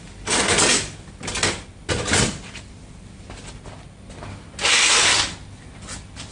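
Portable toilet privacy tent being handled and opened out: several short rustles and knocks, the loudest a broad swish about four and a half seconds in.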